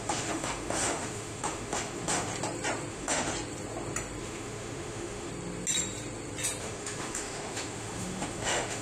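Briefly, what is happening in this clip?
Metal spoon stirring a thick sauce in a non-stick wok, with irregular clinks and scrapes against the pan.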